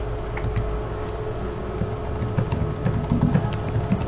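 Typing on a computer keyboard: a run of quick, irregular key clicks, fairly quiet, over a faint steady hum.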